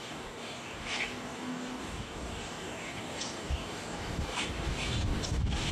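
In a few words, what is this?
wind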